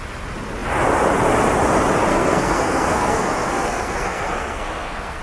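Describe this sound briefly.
Waves breaking on the shore.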